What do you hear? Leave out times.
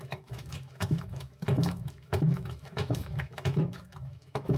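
Wooden paddle beating a thick egg and sugar halva mixture in a large stainless steel pot.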